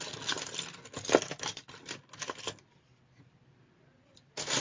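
Hard seashells and sand dollars clinking and clattering against each other as they are handled in a box: a run of light clicks over the first three seconds or so, then a short rustle near the end.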